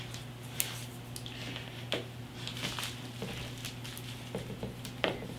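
Light handling noises, scattered soft rustles and a few small sharp clicks, as nylon pull string is worked through a cloth-wrapped motorcycle handlebar by hand, over a steady low hum.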